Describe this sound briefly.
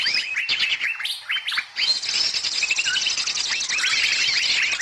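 Bird-lure recording of the kind bird catchers play to draw birds in: a dense, busy chorus of small birds' high chirps and twitters, many birds calling over one another, with two brief breaks.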